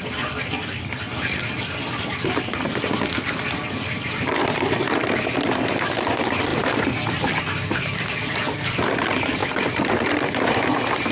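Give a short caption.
Several house cats eating cat food: irregular small eating noises with louder bursts a handful of times.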